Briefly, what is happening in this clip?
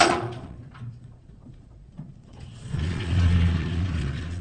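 Two sharp metal clanks.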